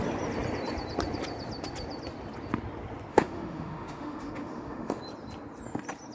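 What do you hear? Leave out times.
Tennis rally on a hard court.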